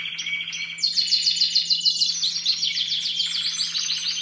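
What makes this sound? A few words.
canary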